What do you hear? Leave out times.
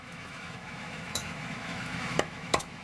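Broad-bladed kitchen knife chopping raw chicken on a plastic cutting board.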